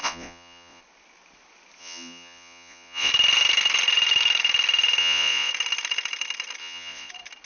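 Mamod Minor 1 toy steam engine's single oscillating cylinder suddenly bursting into fast running about three and a half seconds in: a loud, rapid, even chatter of beats with a high steady tone. It then gradually slows and fades until the separate beats can be counted near the end.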